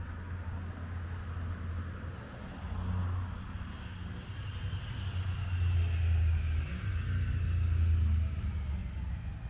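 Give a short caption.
Road traffic.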